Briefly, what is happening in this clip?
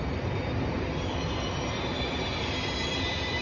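SBB Intercity train rolling into the platform with a steady rumble of wheels on rails.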